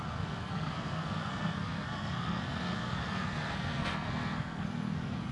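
Steady low outdoor rumble, like wind or distant traffic noise, with a faint brief click about three and a half seconds in.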